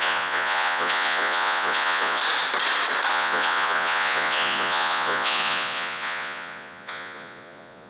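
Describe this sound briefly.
Table tennis ball being hit back and forth in a warm-up rally: quick ping-pong clicks of the ball off rackets and table. The clicks come in two long runs, each starting suddenly and fading out.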